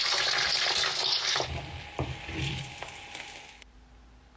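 An egg dropped into hot oil in a frying pan, sizzling, with a sharp crack about a second in. The sizzle cuts off suddenly about four seconds in.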